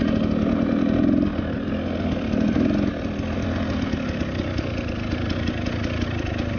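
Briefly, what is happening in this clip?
Husqvarna dirt bike engine running under load, the revs rising and falling again and again as the throttle is opened and closed.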